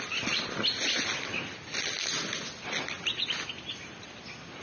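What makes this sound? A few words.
footsteps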